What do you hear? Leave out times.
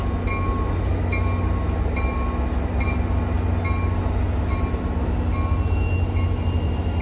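Deep, steady rumble of NJ Transit diesel locomotives running as a commuter train moves through the terminal tracks.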